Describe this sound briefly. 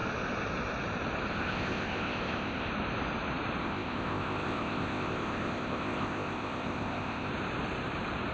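Muddy floodwater pouring over the edge of a flooded road, a steady, unbroken rush of falling and churning water.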